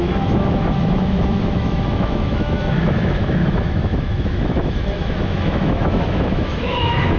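Open ride vehicle of the Radiator Springs Racers slot-car ride, running along its concrete track on rubber tyres, heard from on board: a steady rolling rumble with rushing air.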